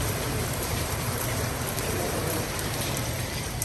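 Heavy rain pouring down onto a paved parking lot, a steady even hiss of rain on wet pavement.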